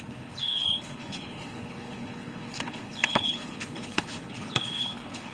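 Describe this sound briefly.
Basketball being dribbled on an outdoor asphalt court: sharp, irregular bounces as players move the ball, with a few harder thuds.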